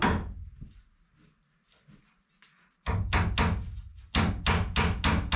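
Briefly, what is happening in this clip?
Hammer driving nails into the shack's wooden framing.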